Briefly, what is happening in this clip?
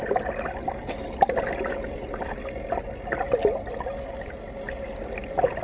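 Underwater sound heard through a camera's waterproof housing: muffled rushing and gurgling water with many small crackles and pops against the housing, over a steady hum.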